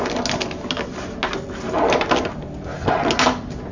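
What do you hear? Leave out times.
Plastic paint pens clicking and knocking against a wooden tabletop as they are slid and set down one by one into a row: irregular light taps.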